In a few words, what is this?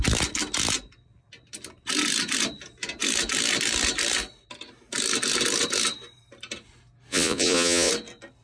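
impact wrench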